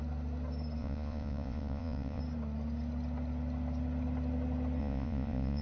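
Heavy diesel engine of a construction machine running steadily under a constant low hum, getting slightly louder about four seconds in.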